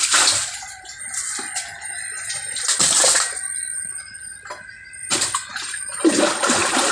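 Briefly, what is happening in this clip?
Muddy water sloshing and splashing as it is scooped and thrown out with a bucket.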